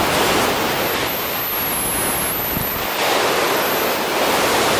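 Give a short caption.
Loud, steady rush of freefall wind buffeting the camera's microphone during a skydive.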